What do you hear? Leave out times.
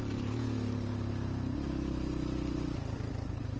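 Yamaha Raptor 700R ATV's single-cylinder four-stroke engine running and revving up and down as it rides, with dirt bike engines nearby.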